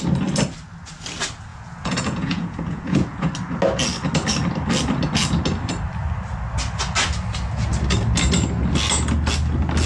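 Hand ratchet wrench clicking in short, irregular runs as a nylon-insert lock nut is run down on a bolt.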